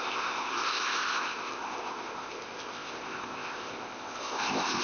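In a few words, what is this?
waves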